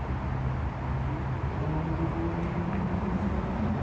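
Fire engine's diesel engine running and revving as the rig pulls out of the station bay, its pitch rising from about two seconds in, over steady street traffic noise.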